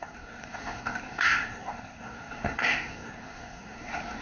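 Two short, sharp handling noises about a second and a half apart, from a boxed toy bow-and-arrow set's packaging being moved and bumped close to the microphone.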